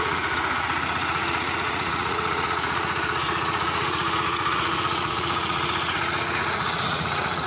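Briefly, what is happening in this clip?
Small petrol engine of a walk-behind crop reaper running steadily under load as the machine cuts standing wheat.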